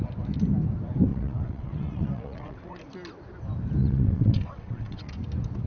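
Indistinct voices talking at a distance, with a low rumble that swells about half a second in and again around three and a half seconds in.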